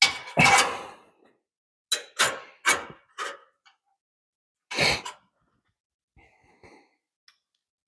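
A series of sharp knocks and clanks from metal parts and tools being handled: two close together with a short ring about half a second in, several more over the next few seconds, then a few faint taps.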